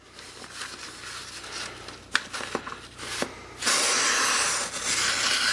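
Buck 110 knife blade slicing through a sheet of printer paper in a sharpness test: a papery rustling hiss with a few small clicks midway, louder and steady for a couple of seconds near the end. The blade cuts the paper cleanly, the sign of a very sharp edge.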